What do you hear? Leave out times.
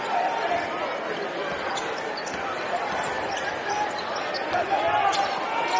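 Arena crowd chatter from a packed college basketball game, with a basketball being dribbled on the hardwood court.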